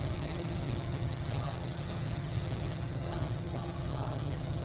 Zhongshan Rd., Magong City - In the temple
In the temple